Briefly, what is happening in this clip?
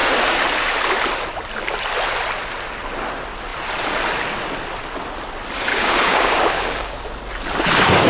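Small ocean waves lapping on a sandy shore.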